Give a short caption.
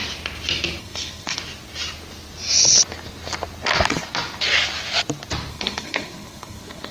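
Small plastic toy figurines tapping and clicking against a hard tabletop as they are hopped along by hand, in quick irregular taps.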